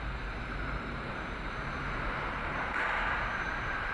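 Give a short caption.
Small toy quadcopter's motors and propellers running steadily, picked up by its own onboard camera microphone.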